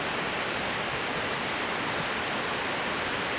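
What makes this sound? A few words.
waterfall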